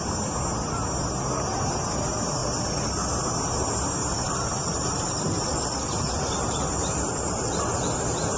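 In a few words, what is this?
cicada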